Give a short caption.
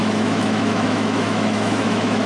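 A steady mechanical hum with a low drone, with a few brief, soft rustles of a sheet of paper being folded in half.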